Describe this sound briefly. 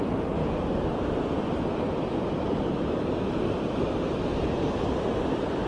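Ocean surf breaking and washing up the beach, a steady rushing that swells as each wave comes in, with wind buffeting the microphone.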